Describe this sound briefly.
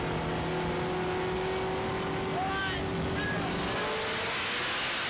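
A Corvette ZR1's V8 and a turbocharged K20 four-cylinder in an Acura RSX, side by side. They cruise at a steady roll speed.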